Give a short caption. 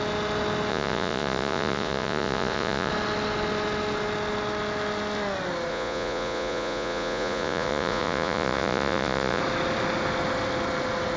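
Turnigy 2210 brushless outrunner motor spinning an Airscrew 6x4 propeller on an RC plane, a steady whine heard from a camera mounted on the plane.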